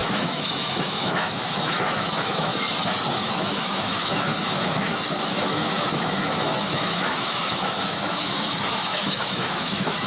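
Diesel multiple unit standing at idle: a steady hiss over a low rumble.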